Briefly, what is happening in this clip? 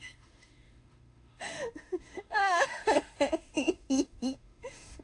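A person laughing in short repeated bursts.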